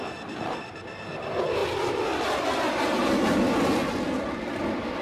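Jet noise from an F-22 Raptor's twin Pratt & Whitney F119 turbofans as the fighter flies a demonstration pass, a loud roar whose pitch falls as it sweeps by, loudest about three to four seconds in.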